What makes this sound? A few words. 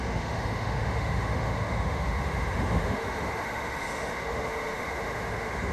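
truck engine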